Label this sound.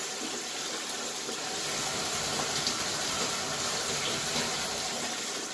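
running water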